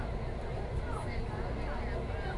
Taipei, Taiwan - Crying child
Crying child, Inside the MRT train, Sony PCM D50 + Soundman OKM II